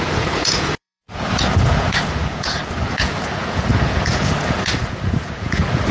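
Hand mixing mashed potato and soaked bread on a ceramic plate: a string of sharp clicks as fingers knock against the plate, over a steady background hiss. The sound cuts out for a moment about half a second in.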